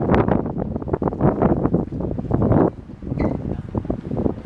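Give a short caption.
Wind buffeting the microphone.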